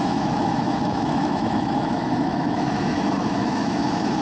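Gas camp stove burner running with a steady, even rushing sound under a frying pan.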